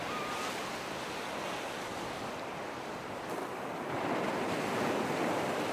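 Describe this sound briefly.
Ocean waves washing and breaking, with wind on the microphone.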